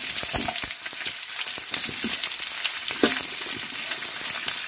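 Freshly chopped onions sizzling in hot oil tempering in a stainless steel kadai, sautéed on a low flame while a steel ladle stirs them. The ladle scrapes and clinks against the pan a few times.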